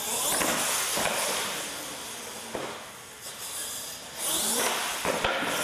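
Radio-control monster truck driving on a smooth concrete floor: its motor revs up and down in two surges, with tyres scrubbing and a few sharp knocks.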